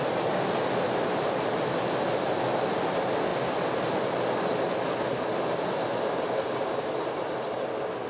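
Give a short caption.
Locomotive-hauled passenger train running across a steel truss railway bridge.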